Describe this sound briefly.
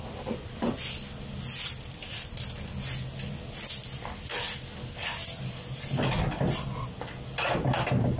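Broom sweeping a concrete floor.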